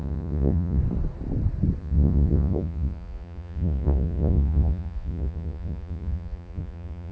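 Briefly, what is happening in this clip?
Wind buffeting the camera microphone: an uneven, gusting low rumble.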